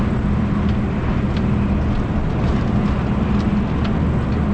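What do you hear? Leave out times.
MAN TGX truck's diesel engine running at a steady cruise under road and tyre noise, heard from inside the cab: an even, constant drone.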